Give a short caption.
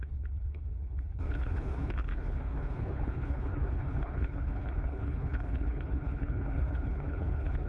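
Wind buffeting the microphone of a handlebar-mounted GoPro on a moving road bike, a steady low rumble mixed with tyre and road noise.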